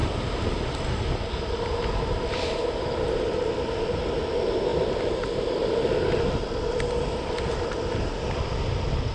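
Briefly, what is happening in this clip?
Steady wind noise rushing over the microphone of a rider moving at speed along a paved path, with a low, continuous rumble.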